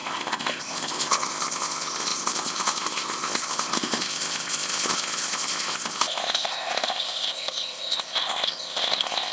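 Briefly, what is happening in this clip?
Brush scrubbing a rusty steel meat cleaver blade in soapy water: a fast, continuous wet rasping.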